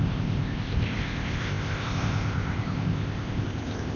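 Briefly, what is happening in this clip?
Road traffic on a city avenue, with car and bus engines passing.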